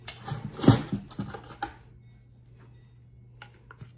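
Metal clicks and clinks from handling an opened tin can of condensed tomato soup: the cut-off can lid is set down on the countertop and a spoon goes into the can. A cluster of sharp clicks in the first two seconds, the loudest about a second in, then a few light ticks near the end.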